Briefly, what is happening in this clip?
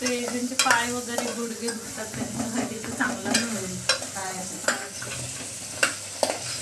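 A ladle stirring goat trotters frying in onion-tomato masala in a pressure cooker, with a steady sizzle and frequent sharp clinks of metal utensils against the pots.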